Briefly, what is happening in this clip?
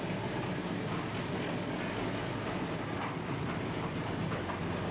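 PeruRail passenger train carriages rolling past on the track: a steady low hum and rumble.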